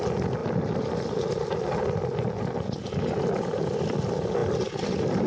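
Steady rushing of river rapids, with wind buffeting the microphone.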